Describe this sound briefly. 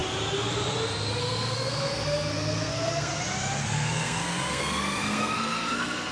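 2016 Audi SQ5's 3.0-litre V6 diesel engine pulling hard on a rolling-road dyno, its pitch climbing steadily through long full-throttle pulls.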